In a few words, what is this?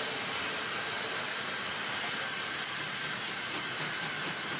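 steam locomotive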